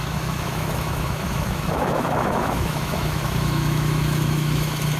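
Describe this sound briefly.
Motorcycle engine running at road speed while riding, with steady wind and tyre noise.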